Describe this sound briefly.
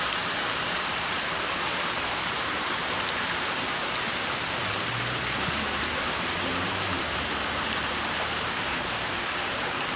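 Water running steadily in a thin sheet over the granite table of the Civil Rights Memorial fountain, an even splashing rush.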